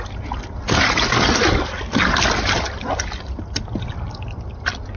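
Large mirror carp thrashing in shallow water while held, sending up a few sharp splashes in the first half, then quieter sloshing.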